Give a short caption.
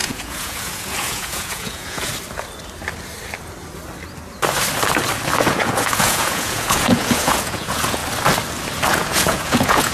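A hiker's footsteps on a rocky forest path, with the rustle of low plants brushing his legs.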